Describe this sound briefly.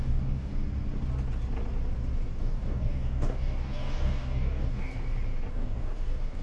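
Cab of a MAN Lion's City city bus under way: steady low engine and road rumble.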